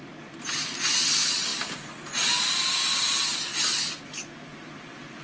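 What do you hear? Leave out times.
Ryobi 18 V cordless drill boring holes through a metal plate, in about five short bursts of bit cutting against metal with quieter stretches of the motor between them.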